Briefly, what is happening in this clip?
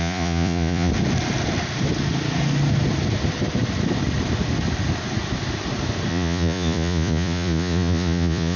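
Steady engine and road noise of a small motor vehicle that the camera rides on, loud and continuous throughout: a lot of noise.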